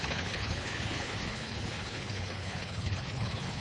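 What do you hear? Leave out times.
Tank engines and tracks running: a steady low drone under a dense hiss that holds even throughout.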